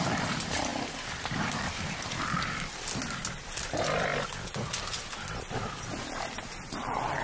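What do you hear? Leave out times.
Mountain gorillas calling in a bamboo thicket, with repeated short calls over rustling and sharp cracks of bamboo stems as one climbs.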